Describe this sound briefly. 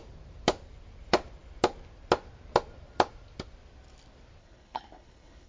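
A chopping blade hacking into a nipa palm fruit bunch.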